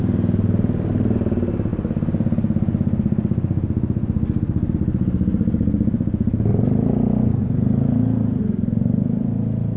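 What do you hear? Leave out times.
City street traffic heard from a bicycle.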